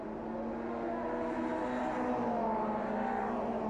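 Several touring-car racing engines running hard down a straight, their notes held steady and then dropping slightly in pitch in the second half.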